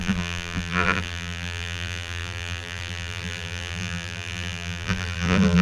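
Open canal tour boat's motor running with a steady low hum as the boat cruises along the canal. Short bits of voice come about a second in and again near the end.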